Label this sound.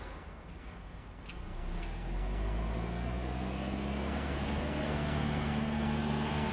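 diesel locomotive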